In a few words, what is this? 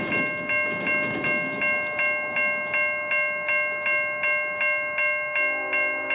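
crossing bell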